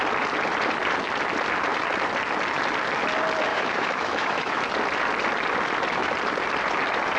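Studio audience applauding steadily, a dense, even clapping that holds throughout.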